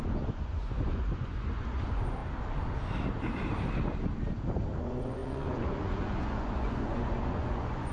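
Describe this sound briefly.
Road traffic: cars driving past.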